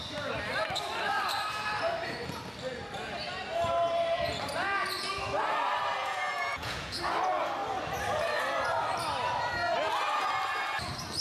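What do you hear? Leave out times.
Sounds of a basketball game in a gym: a ball bouncing on the court amid unclear shouts and calls from players and spectators.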